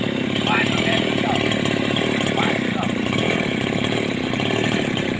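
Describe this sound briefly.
Gasoline chainsaw running at high revs.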